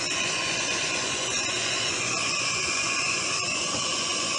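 Compressed air hissing steadily, with a wavering whistle in it, as a leak-down tester pressurises a cylinder of a Generac standby generator engine. The cylinder is leaking badly, which is taken for a worn set of piston rings or leaking valves.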